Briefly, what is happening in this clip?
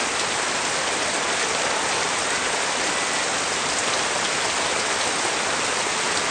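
Heavy rain falling steadily on corrugated metal roofing, an even, unbroken hiss with no thunder.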